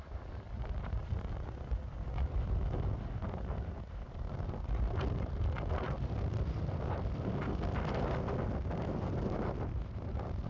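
Strong wind buffeting the phone's microphone over the noise of heavy surf breaking on the beach. The surf noise grows rougher and louder from about halfway through.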